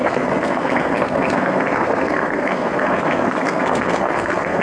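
Coconut-milk red curry bubbling at a boil in a wok: steady bubbling with many small pops.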